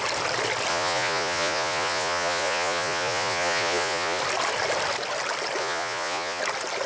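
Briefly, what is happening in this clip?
A shallow river flowing fast over riffles, making a steady, even rush of water with no single splash standing out.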